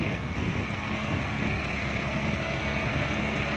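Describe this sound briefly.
John Deere 5310 tractor's three-cylinder diesel engine running steadily under load while its rotavator churns through flooded paddy mud.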